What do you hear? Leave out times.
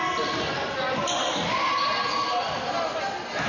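Basketball game sounds on a hardwood gym floor: a ball being dribbled, many short high sneaker squeaks, and players and spectators calling out.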